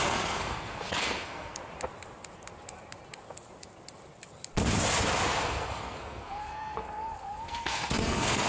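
Aerial firework shells bursting: a bang right at the start, another about a second in, a run of small crackling pops, a big bang about four and a half seconds in and a quick double bang near the end, each bang dying away over a second or so.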